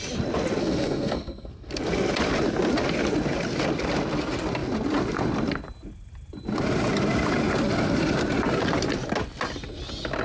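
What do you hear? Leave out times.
Loose rocks and gravel crunching and clattering under a scale RC rock crawler's tyres as it climbs a rocky slope and tips over, in irregular bursts with sharp clicks of small stones.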